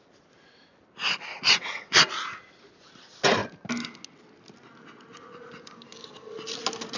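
Bellows bee smoker puffed four times, short breathy whooshes of air, the last a little apart from the first three. Near the end a faint steady hum of honey bees comes in.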